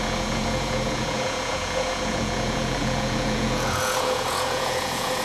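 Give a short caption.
A milling machine running steadily with a held tone.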